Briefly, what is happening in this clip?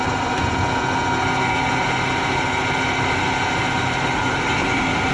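Metal lathe switched on with a click, running steadily with a many-toned whine while a carbide insert tool turns down a round bar.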